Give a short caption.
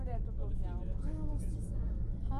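Steady low rumble of a passenger train running, heard from inside the carriage, with voices over it.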